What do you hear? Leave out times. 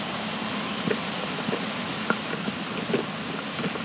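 Light footsteps and scattered ticks while walking.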